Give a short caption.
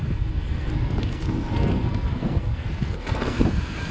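Wind buffeting the microphone of a handlebar-mounted camera on a mountain bike ridden down a dirt trail, over a steady low rumble of tyres on the ground with frequent small knocks and rattles from bumps.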